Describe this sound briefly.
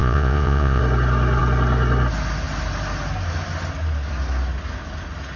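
Yanmar marine diesel engine idling steadily.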